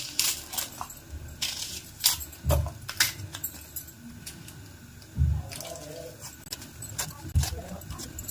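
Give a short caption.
Knife chopping garlic and chillies on a cutting board: a string of irregular clicks and taps as the blade strikes the board.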